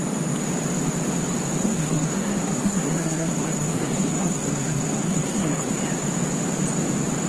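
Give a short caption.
Insects holding one steady, high-pitched drone, faint, over a low even hiss.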